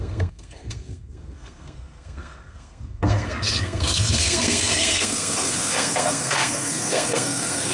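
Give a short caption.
Scattered knocks and clicks of hands working on fittings under a sink.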